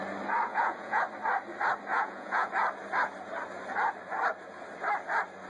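A dog barking over and over, two or three barks a second, at the air stream of a running leaf blower, whose steady rush and low hum run underneath.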